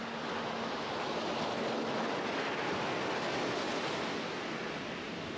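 Small sea waves breaking and washing up a sandy, pebbly beach, the wash swelling for a couple of seconds and then easing off.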